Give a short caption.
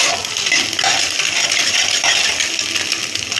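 Eggs sizzling in hot oil as a spatula scrapes and stirs them around a non-stick pan, with many small scraping clicks over the frying hiss.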